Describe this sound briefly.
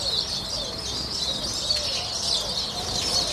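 Constant high twittering of a flock of Eurasian siskins at a bird feeder.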